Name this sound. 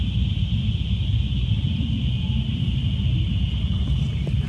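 insects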